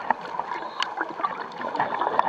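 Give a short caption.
Scuba diver's regulator breathing underwater.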